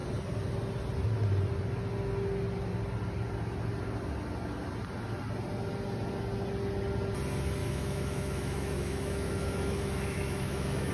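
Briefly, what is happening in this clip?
Hot-water carpet extraction wand spraying and sucking water out of carpet, over the steady drone of the extraction machine's vacuum and engine.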